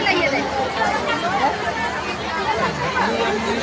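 Crowd chatter: many people talking over one another at once, no single voice standing out.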